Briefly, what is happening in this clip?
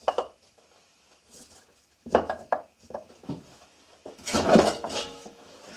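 Wooden blocks being knocked and set down on a wooden workbench, a string of separate hard knocks.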